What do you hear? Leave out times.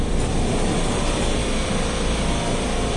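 Madrid Metro Serie 5500 train running, its motor whine falling steadily in pitch as it slows.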